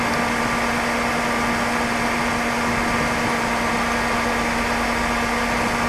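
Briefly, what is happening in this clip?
Steady machine hum from a parked vehicle running, with one constant tone and fainter overtones above it. A few soft low thumps break in.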